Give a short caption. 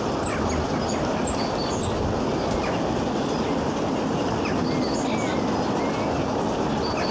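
Small garden birds calling.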